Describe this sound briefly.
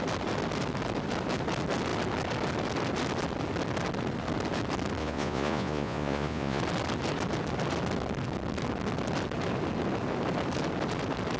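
Twin engines of a Lockwood Aircam open-cockpit plane droning steadily in flight, with heavy wind rushing over the microphone.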